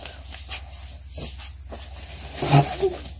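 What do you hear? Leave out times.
Light rustling of a folded paper instruction leaflet being handled over a steady low hum.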